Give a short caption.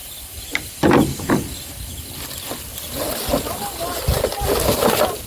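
Pesticide mix being poured from a plastic jug into a sprayer tank, faint and steady.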